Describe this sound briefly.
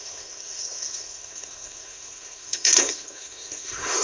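A wok of curry simmering and sizzling with a steady soft hiss.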